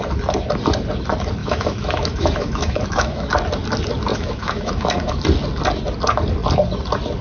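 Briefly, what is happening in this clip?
Large dog chewing and gnawing at a whole raw duck: faint, irregular crunches and clicks of teeth on meat and bone.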